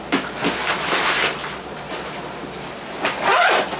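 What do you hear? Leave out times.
Fabric backpack being zipped closed: short rasping zipper pulls and rustling of its nylon fabric.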